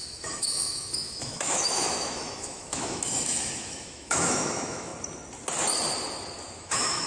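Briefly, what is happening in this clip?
Badminton doubles rally.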